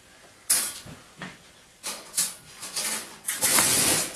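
Galvanized wire-mesh cage trap rattling and clanking as it is handled and shifted, in several short clatters with a longer, louder rattle near the end.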